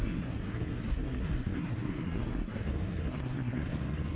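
Steady wind rush over the microphone with a Honda XL650V Transalp's V-twin engine running underneath, at road speed on the open road.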